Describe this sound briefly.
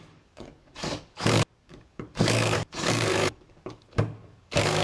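Wrench and steel parts clanking and knocking as the nuts holding a Honda Cub's rear sprocket to the wheel hub are fitted and tightened.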